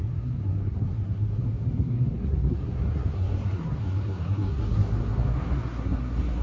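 Steady low rumble of street background noise, with a faint hiss that swells a little midway.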